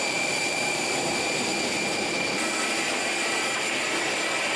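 Steady loud whine and rush of jet aircraft on the airport apron, with several high steady tones over it; one lower tone joins about halfway through.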